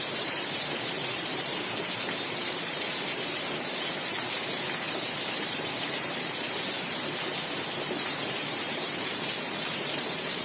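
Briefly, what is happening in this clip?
Steady rain falling on the leaves of potted plants and a balcony floor: an even, dense hiss of many drops, with no break.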